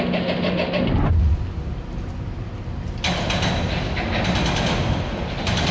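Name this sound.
engine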